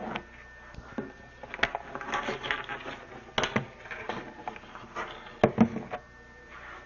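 Camcorder handling noise: scattered knocks, clicks and rubbing as the camera is moved about and set up, with some cloth rustle.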